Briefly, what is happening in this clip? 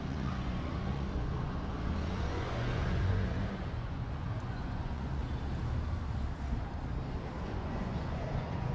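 City street traffic.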